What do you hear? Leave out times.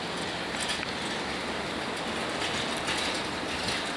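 Steady road traffic noise, with a loose rattling clatter over it.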